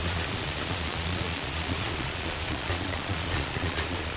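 Passenger train of coaches running away along the line: a steady rumble with a few sharp clicks in the second half.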